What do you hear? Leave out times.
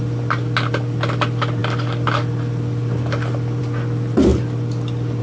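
A steady low hum.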